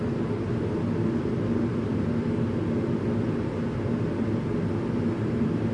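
Chevrolet tuned-port-injection V8 in a Jeep YJ idling steadily, with no revving.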